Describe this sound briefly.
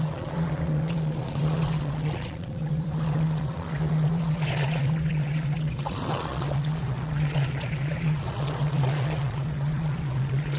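Steady low drone of a boat engine out on the water.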